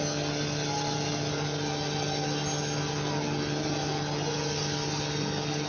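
Steady, quiet electrical hum: a constant low drone with evenly spaced overtones over a faint hiss.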